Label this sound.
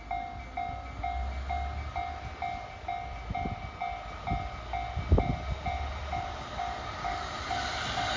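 train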